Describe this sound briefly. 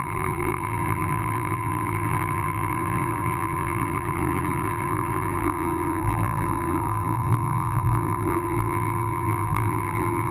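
Minsk two-stroke motorcycle engine running at low speed, its pitch rising and falling several times as the throttle is worked.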